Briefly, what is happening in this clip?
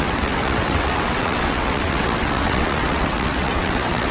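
A city stream in flood after heavy rain, its fast brown water rushing by in a steady, loud wash of noise.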